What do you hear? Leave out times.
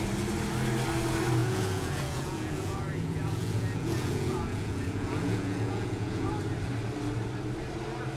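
A pack of IMCA Sport Mod dirt-track race cars running laps, their engines rising and falling in pitch again and again as they accelerate down the straights and ease off for the turns.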